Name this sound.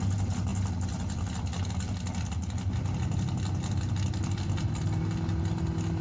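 race car engine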